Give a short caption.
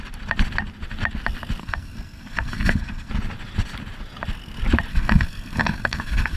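Mountain bike ridden over a rough dirt trail: irregular sharp clicks and rattles from the bike, over a low rumble of the tyres on the ground.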